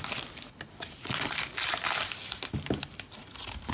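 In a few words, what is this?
packaging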